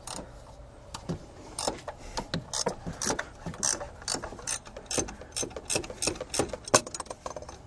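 Ratcheting 15 mm wrench clicking as it backs out a freshly loosened upper engine-mount bolt. A few single clicks come first, then a steady run of about three or four clicks a second from about a second in until near the end.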